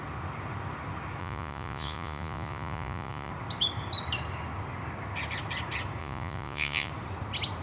No. 1 Henley Cottage, Acton Scott, Shropshire, UK - Birds, Wind and Chores, recorded from the casement window
This is a recording made from the casement windows of an old Victorian cottage in which I was staying in order to record the sounds of the domestic interior of a period property. It was quite cold and dark and I was ill when I was there. But when I was organising my things for the final night of my stay, I noticed the amazing bird sounds from the window of the bedroom on the very top floor. It was an incredible sound - the starlings passing, the wind howling, even the blurry and annoying sounds of the traffic and planes on nearby roads... I wanted to record it. There is a lot of wind in the recording and I could have had the levels a little higher to get a better noise/signal ratio, but the starlings passing over at around 5-6 minutes in are amazing. You can hear me going out to the coal bunker as well, and filling the enamel water jug. Recorded with FOSTEX FR-2LE using Naiant X-X omni-directionals.